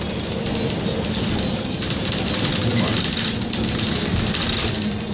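Cabin noise inside a moving city bus: the engine runs with a steady low hum under a dense, even wash of road and body noise.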